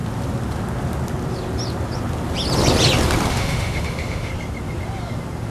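A flock of small birds flushes off the ground all at once: a rush of fluttering wingbeats about two and a half seconds in, with a few high chirps just before it. Right after the take-off comes a quick run of short high notes.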